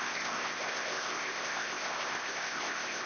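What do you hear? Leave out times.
Theatre audience applauding: steady, dense clapping from many hands that keeps up at an even level with no break.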